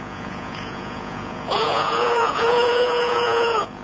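A high, drawn-out wailing cry in two long held notes, the second ending in a downward fall, over a steady hiss.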